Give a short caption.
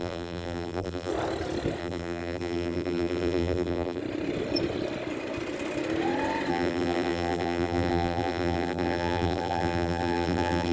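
Motorcycle engine running steadily while being ridden at low speed.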